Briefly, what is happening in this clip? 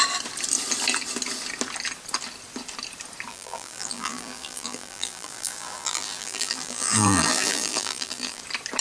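Metal spoon scraping and clinking against a ceramic plate while the pasta is scooped up and the plate is scraped clean. The sound comes in several separate bursts with quiet gaps.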